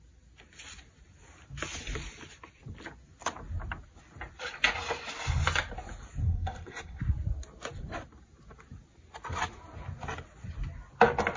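Keyboard packaging being handled: plastic sheets and the cardboard box rustling and rubbing, with a few light knocks. A longer rustle comes about four and a half seconds in, and the loudest burst of handling comes near the end.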